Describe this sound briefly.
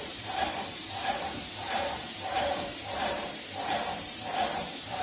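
Graco airless paint sprayer spraying paint.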